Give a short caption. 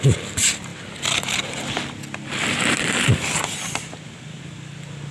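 Scraping and rustling of a climber's hands, clothes and camera against tree bark and a bamboo climbing pole.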